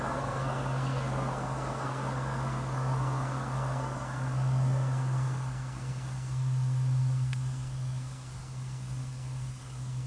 Rte d'Aix, Chindrieux, France - cigales dans les platanes
Dans la côte de Groisin quelques cigales se manifestent dans les platanes, au milieu de la circulation routière.